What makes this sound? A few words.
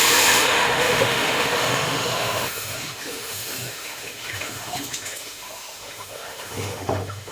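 hot oil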